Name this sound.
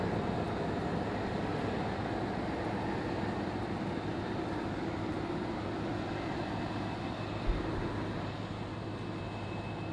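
engine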